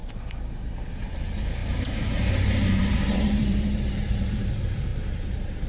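A pickup truck drives past on the street, its engine hum and tyre noise swelling to a peak in the middle and then fading, over a low steady rumble. There is a sharp click shortly before it passes.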